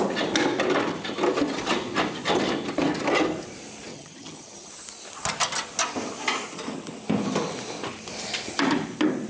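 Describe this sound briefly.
Pneumatic cutting tool running in stop-start bursts as it cuts through the sheet-steel rear wheelhouse and quarter panel, with a hiss of air.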